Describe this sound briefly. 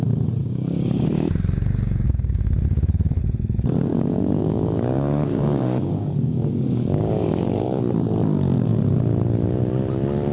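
A 140 cc Apollo pit bike's single-cylinder four-stroke engine is ridden hard, its revs rising and falling over and over as it blips the throttle.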